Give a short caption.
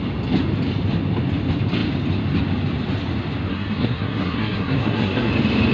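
Fuel tank wagons of a freight train rolling past close by: a steady rumble of steel wheels on rail, with scattered clicks.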